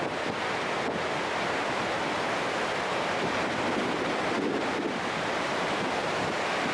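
Steady rushing roar of a large, high-volume river waterfall.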